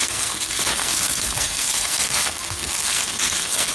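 Dry fallen leaves crunching and rustling under footsteps as a tracking dog and its handler move through the leaf litter, an irregular run of short crackles.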